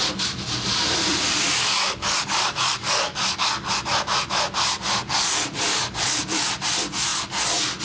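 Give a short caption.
Old Raptor bed liner on a subwoofer box being sanded by hand with red sandpaper.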